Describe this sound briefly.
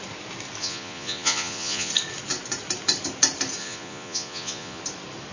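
Hot oil in a steel kadhai sizzling steadily as fried Manchurian balls are lifted out with a wire spider strainer. A run of light metal clicks and taps.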